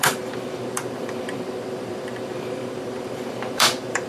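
Detented rotary phase-range switch on an HP 8405A vector voltmeter clicking as it is turned: two sharp clicks near the start, a fainter one about a second in, then a loud click near the end followed by a softer one.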